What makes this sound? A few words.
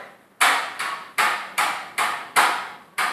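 knocks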